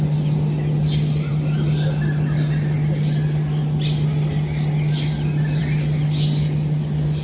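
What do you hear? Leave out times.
Small birds chirping and calling again and again over a steady low hum.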